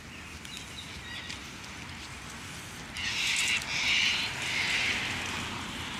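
Sulphur-crested cockatoos screeching: faint calls about half a second in, then three harsh, loud screeches in quick succession a little past halfway.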